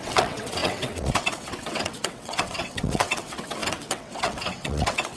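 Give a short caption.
Automatic disposable medical mask production machine running: a continuous, rapid mechanical clatter of many small clicks from its moving parts as it forms the pleated masks.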